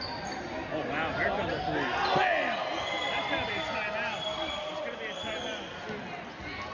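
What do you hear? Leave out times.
Basketball dribbled and bouncing on a hardwood gym floor during play, under a constant hubbub of spectators' voices in a large hall.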